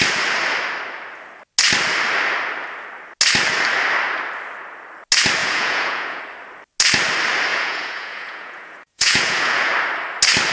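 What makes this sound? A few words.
rifle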